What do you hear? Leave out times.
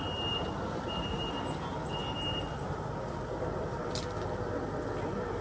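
A brush chipper's engine running steadily.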